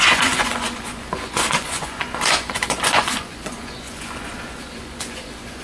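Soft rustling of paper being handled, with a few light clicks and taps, as cut paper pieces are picked up and pressed down onto a collage sheet.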